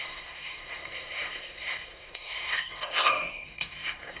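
Masala curry sizzling in a hot metal kadai while a metal spatula stirs it. The spatula scrapes sharply against the pan a few times past the middle, loudest about three seconds in.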